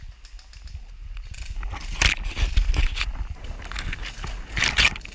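Leaves, twigs and tree bark rubbing and crunching right against a head-mounted camera as it pushes through brush, over a deep handling rumble. It comes in rough swells, loudest twice, about two seconds in and about five seconds in.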